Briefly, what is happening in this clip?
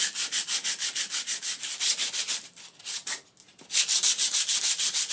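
Sandpaper rubbed by hand in quick back-and-forth strokes over the painted sheet-metal top of a refrigerator, scuffing the old finish before repainting.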